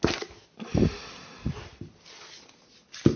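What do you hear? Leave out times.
Handling noises from cutting a vinyl peel-and-stick tile with a utility knife against a metal ruler: several sharp knocks.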